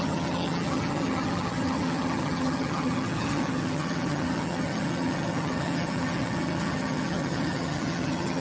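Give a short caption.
Steady electrical hum and whir from a powered-up Biglia B 750 CNC lathe and its electrical cabinet, with several steady low tones under a noisy haze.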